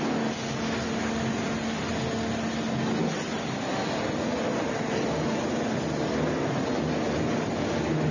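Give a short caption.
4-foot veneer peeling line running while it peels logs: electric motors and a chain log conveyor give a loud, steady mechanical noise with a constant hum.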